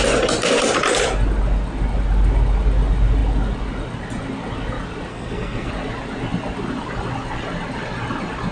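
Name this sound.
keyboard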